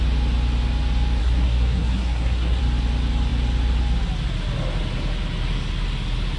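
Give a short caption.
Vehicle engine running steadily under way with a deep drone.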